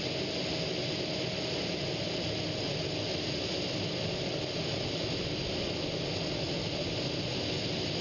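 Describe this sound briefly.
Aero L-29 Delfín jet trainer's single Motorlet M-701 turbojet and rushing airflow heard inside the cockpit in flight: a steady, even roar with a constant whine.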